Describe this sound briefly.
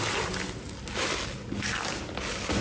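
Plastic packaging bags and paper wrapping crinkling and rustling in irregular bursts as a cycling jersey is handled and lifted out, with a few sharper snaps.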